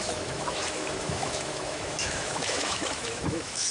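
Steady rush of a wide river's current washing along a rocky bank, with wind on the microphone and a short burst of hiss near the end.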